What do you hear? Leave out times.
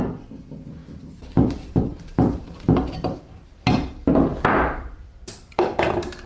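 Rusty steel parts of an old reel lawn mower being handled and taken apart on a wooden workbench: irregular metal clanks and knocks against the wood, with some scraping.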